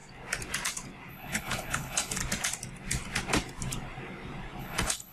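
Typing on a computer keyboard: a run of key clicks, unevenly spaced at about three or four a second.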